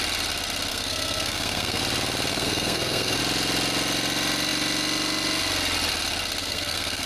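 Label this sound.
engine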